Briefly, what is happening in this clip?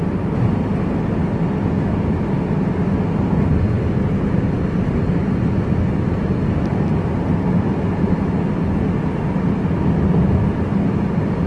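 Steady engine and tyre noise of a car cruising along a paved highway, heard from inside the cabin.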